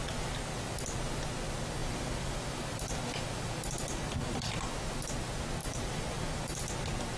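Computer keyboard being typed on, scattered keystrokes and clicks in small clusters with pauses between them.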